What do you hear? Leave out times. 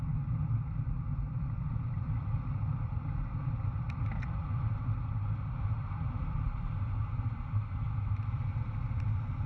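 Steady wind rush buffeting the microphone of a camera on a road bike descending at speed.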